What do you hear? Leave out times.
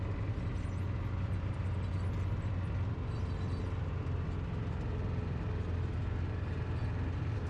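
Steady low engine rumble of a slow-moving vehicle, with a faint steady hum over it.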